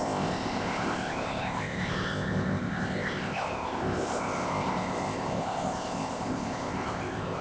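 Handheld propane torch burning with a steady, loud hiss of flame.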